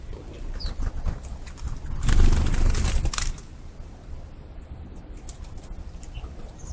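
Open-air rural ambience with a few short, high bird chirps. About one and a half seconds in, a gust of wind buffets the microphone for about a second and a half, the loudest thing here.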